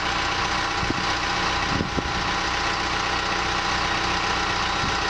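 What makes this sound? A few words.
diesel engine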